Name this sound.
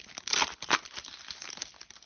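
card pack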